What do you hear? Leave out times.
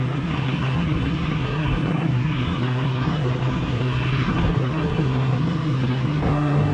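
Snowmobile engine running steadily at travelling speed.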